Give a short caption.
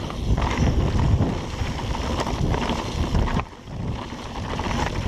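Mountain bike descending a dirt trail at speed: wind buffeting the microphone over the rumble of the tyres on dirt and rock, with frequent rattles and knocks from the bike.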